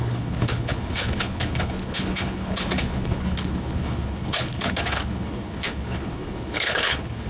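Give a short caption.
A serrated knife cutting around a whole avocado through its skin, the fruit turned in the hand: faint small clicks.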